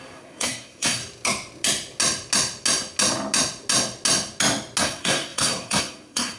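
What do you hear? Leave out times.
Hand hammer striking a red-hot leaf-spring steel blank clamped in a bench vise, bending the draw knife's handle over.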